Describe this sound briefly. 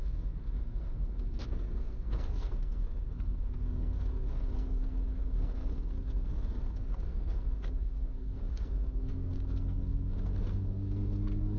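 A 4WD driving on a wet dirt track: a steady low rumble of engine and tyres, with scattered sharp knocks from the rough surface.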